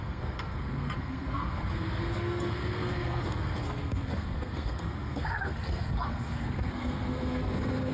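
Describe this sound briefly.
Heavy work truck's engine running with a steady hum.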